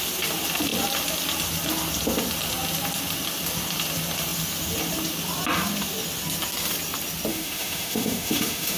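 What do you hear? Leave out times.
Chirer pitha balls sizzling and crackling in hot frying oil in a pan, with a few sharp clinks of a steel spoon against the pan as they are lifted out.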